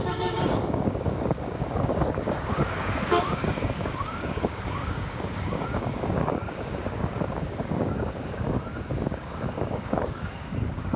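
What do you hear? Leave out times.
Steady road-traffic noise, mostly motorbikes and scooters passing on a busy road.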